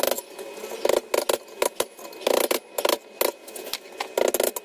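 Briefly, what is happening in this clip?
Screwdriver prying and clinking against the steel lock tabs and bolt heads of a rear sprocket, bending the lock tabs up against the nuts: a string of irregular sharp metallic clinks, often in pairs.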